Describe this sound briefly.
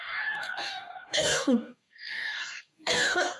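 A woman coughing over and over on purpose: about a dozen short, harsh coughs, some in quick pairs and triplets with short pauses between, and fainter throat sounds in the gaps.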